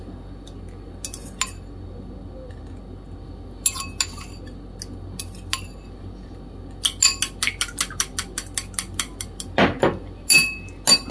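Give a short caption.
Chopsticks beating raw eggs in a ceramic rice bowl: bursts of rapid clicking and clinking against the bowl, with pauses between.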